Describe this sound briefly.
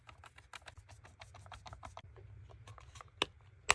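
Irregular small clicks and taps of a plastic cylinder thermostat housing being handled and closed up.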